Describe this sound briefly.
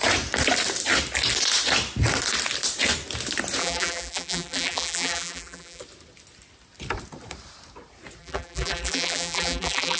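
Hands kneading, poking and folding glossy slime mixed with clay, making a dense run of small sticky clicks and pops.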